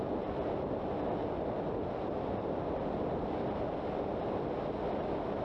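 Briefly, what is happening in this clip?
Onboard sound of a Bixler 3 RC plane in flight: its brushless motor and 10x7 propeller running with a steady hum under a loud, even rush of wind on the microphone.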